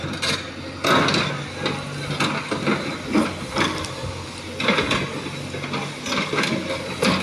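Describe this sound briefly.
JCB backhoe loader's diesel engine running steadily, with irregular clanks and knocks from the digging bucket and arm.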